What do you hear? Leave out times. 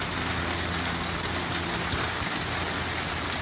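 Heavy rain pouring onto pavement and plastic storage bins: a steady hiss full of close drop hits.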